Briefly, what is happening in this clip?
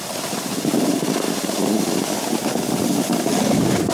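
Rushing noise of skiing down a packed-snow trail: snow sliding and scraping under the skis, mixed with air rushing over the microphone, swelling and easing unevenly.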